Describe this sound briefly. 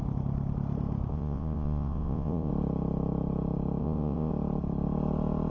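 Dirt bike engine running steadily under throttle while riding a dirt track.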